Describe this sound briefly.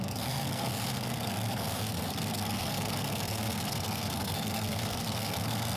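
Alcohol-burning multi-engine super modified pulling tractor making a full pull.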